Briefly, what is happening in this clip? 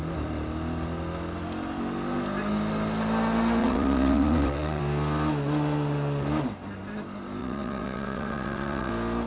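Kymco Quannon 125 single-cylinder four-stroke motorcycle engine under way.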